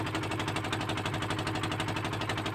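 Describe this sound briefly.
A boat's engine running steadily at constant speed, with a rapid, even beat.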